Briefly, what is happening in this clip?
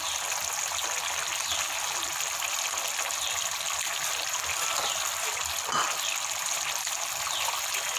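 Spicy prawn masala gravy sizzling and bubbling in a metal pan as raw prawns are stirred in with a slotted spoon.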